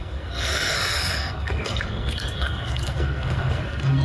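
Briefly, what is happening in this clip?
Bubble gum being chewed.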